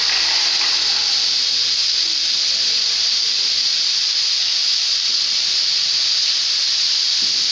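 Several CO2 fire extinguishers discharging at once, their gas pouring out in a steady, loud, high hiss that does not let up.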